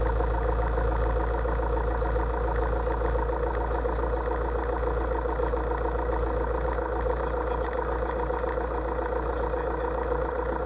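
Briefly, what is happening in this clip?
Single-engine light aircraft's engine idling steadily with the propeller turning, holding an even pitch.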